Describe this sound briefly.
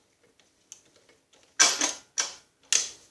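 Light, irregular metallic clicking as the clamp on a rubber axle boot is tightened.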